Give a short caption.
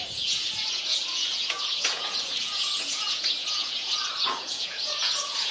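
Steady, dense chirping of many small birds.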